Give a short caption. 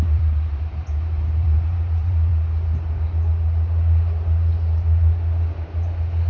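Storm wind buffeting the microphone.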